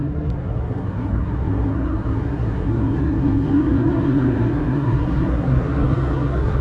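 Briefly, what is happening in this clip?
BMW E36 328i's 2.8-litre straight-six, fitted with an M50 intake manifold and M3 headers and exhaust, pulling at full throttle, heard from inside the cabin.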